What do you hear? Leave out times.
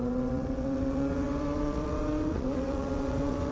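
Kawasaki Ninja ZX-6R's inline-four engine pulling under steady acceleration, its pitch climbing slowly.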